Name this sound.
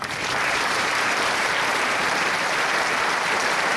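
applause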